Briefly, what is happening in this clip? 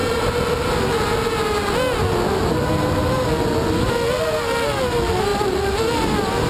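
QAV250 racing quadcopter's brushless motors and propellers whining, heard from a camera mounted on the quad, the pitch swinging up and down as the throttle changes. Wind noise rumbles under the whine.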